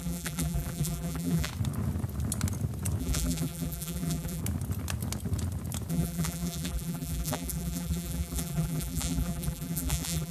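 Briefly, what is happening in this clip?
A plastic mini desk fan burning.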